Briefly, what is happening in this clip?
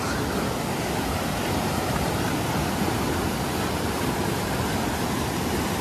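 Fast-flowing mountain river rushing over rocks and rapids: a steady, unbroken rush of white water.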